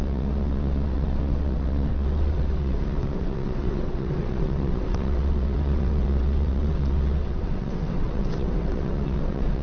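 Heavy truck cruising at motorway speed, heard from inside the cab: a steady low engine drone with tyre and road noise.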